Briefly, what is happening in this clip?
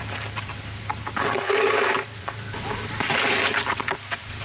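A wire-mesh strainer scooping boiled crawfish out of a cauldron of hot broth and tipping them into a plastic basin.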